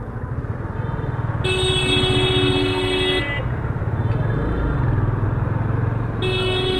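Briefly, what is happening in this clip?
Yamaha FZ-25's single-cylinder engine running on the move, with road noise.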